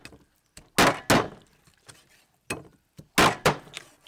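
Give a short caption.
Meat cleaver chopping a raw pork leg on a wooden chopping block: several heavy chops, some in quick pairs, with lighter knocks between.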